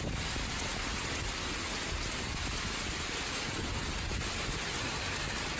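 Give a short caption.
Heavy downburst thunderstorm rain pouring steadily, with strong wind gusts.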